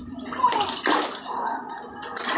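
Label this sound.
water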